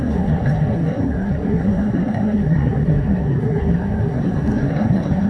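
A cat chewing and licking at fried chicken in a bowl, with faint wet clicks and smacks, over a steady low background hum.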